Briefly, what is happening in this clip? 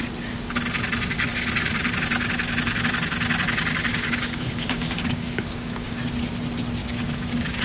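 Caran d'Ache colored pencil shading on gouache-painted paper.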